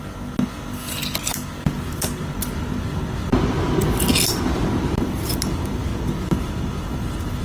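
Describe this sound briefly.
Scissors snipping a few times, with sharp clicks, as they cut into the rubbery skin of a goo-filled Buzz Lightyear stretch toy.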